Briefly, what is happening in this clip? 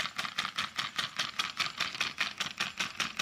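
Homemade compressed-air engine with a brass cylinder and valve running steadily.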